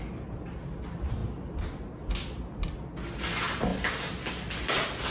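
Packing material rustling and crinkling inside a cardboard shipping box as wrapped plates are pulled out. The rustle starts about three seconds in, with one sharper crackle near the end.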